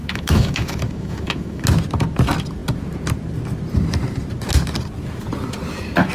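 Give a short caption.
Scattered small plastic clicks and knocks of hands and a screwdriver working at a Sony Vaio laptop's underside, freeing and lifting out the battery.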